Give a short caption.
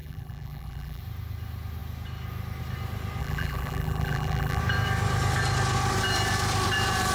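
Approaching BNSF diesel locomotives leading an intermodal freight train: a steady low engine drone that grows louder throughout as the lead unit nears.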